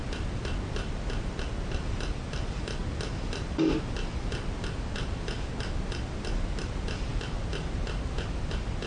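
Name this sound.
ticking device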